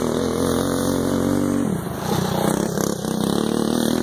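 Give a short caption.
Go-kart engine running hard as the kart laps a dirt track, its note climbing and falling over and over as it speeds up and slows for the turns, with a few short, deeper drops where the throttle comes off.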